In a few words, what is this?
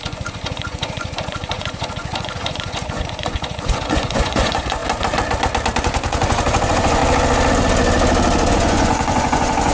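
diesel engine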